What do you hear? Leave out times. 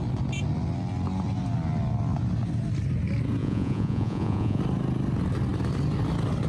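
Several small single-cylinder motorcycles running together at idle in a crowd, a steady loud engine drone, with men's voices over it.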